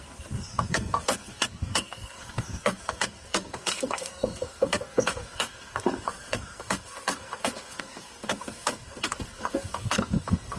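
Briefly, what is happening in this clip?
Mallet striking the handle of a wood-carving chisel as it cuts into a log.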